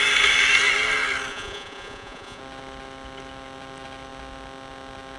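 Pine top breaking off under the chainsaw and dropping through the branches: a loud rushing burst of about a second and a half, with the saw's pitch falling away near its end. Then the two-stroke chainsaw idles with a steady hum.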